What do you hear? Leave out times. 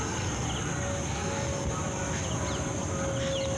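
Insects, likely crickets, keep up a steady, high-pitched outdoor chorus.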